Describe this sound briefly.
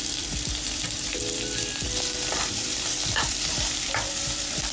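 Food sizzling in a nonstick wok while a plastic spatula stirs and scrapes it, with a few sharp taps of the utensil against the pan.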